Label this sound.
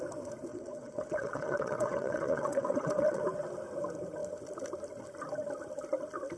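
scuba regulator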